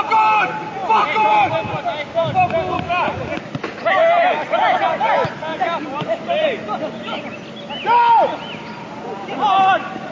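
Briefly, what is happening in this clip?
Footballers shouting short calls to one another during play, scattered voices across the pitch.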